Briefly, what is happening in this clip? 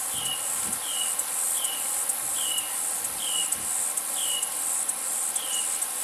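A steady, pulsing high-pitched insect chorus.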